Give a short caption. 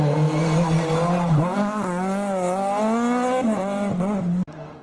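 Hillclimb race car engine revving hard, its pitch climbing and dropping repeatedly through gear changes, with tyres squealing and skidding. The sound breaks off suddenly a few times.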